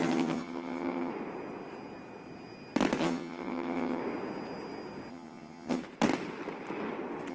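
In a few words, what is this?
fireworks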